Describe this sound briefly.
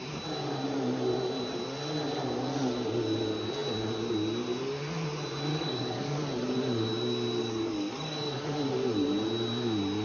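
Bissell PowerForce Helix Turbo Rewind upright vacuum running steadily while being pushed back and forth, its motor pitch dipping and rising with each stroke over a steady high whine.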